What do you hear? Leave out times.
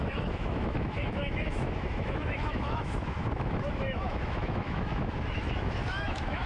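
Loud, steady wind rush on a racing bicycle's on-bike camera microphone at race speed, with scraps of voices coming through it.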